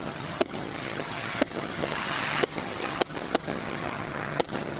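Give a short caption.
Aerial fireworks bursting.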